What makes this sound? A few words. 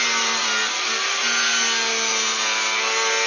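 angle grinder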